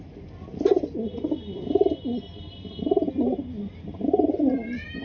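Domestic pigeons cooing: a series of low coos, roughly one a second.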